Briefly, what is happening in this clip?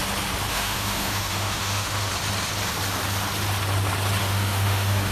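Water rushing and splashing from a fire hydrant opened fully for flushing, a steady loud hiss, with a steady low hum underneath.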